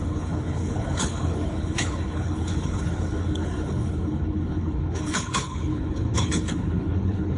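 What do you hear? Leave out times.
Steady low rumble of gym room noise.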